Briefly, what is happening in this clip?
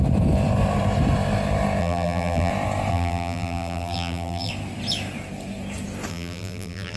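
An engine humming steadily.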